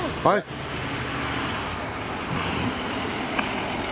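A road vehicle driving by close on the street, a steady engine and tyre noise that sets in about a second in and holds level.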